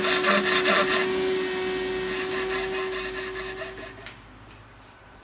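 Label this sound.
file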